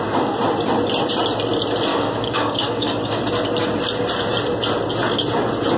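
Busy background noise with a faint steady hum and frequent small taps and clicks scattered throughout.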